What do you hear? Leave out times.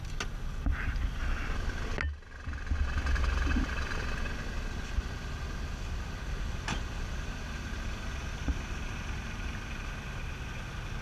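Steady low drone of a river car ferry's engine.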